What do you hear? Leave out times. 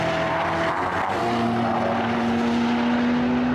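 Cars on a race track at speed, their engines revving and the pitch gliding up and down as they accelerate through corners and pass by, over a steady hiss of tyre and road noise.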